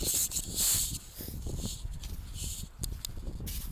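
Wind rumbling on a handheld camera's microphone, with bursts of rustling and scraping handling noise and a few light knocks as the camera is swung around.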